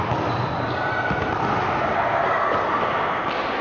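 A group of children's voices chattering and calling out together, with scattered short thuds on the floor.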